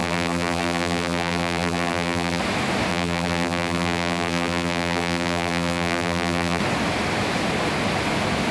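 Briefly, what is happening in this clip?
Steady rain falling on dense tree foliage: an even, unbroken hiss that neither builds nor eases.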